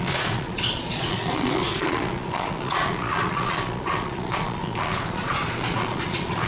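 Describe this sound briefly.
A dog moving about.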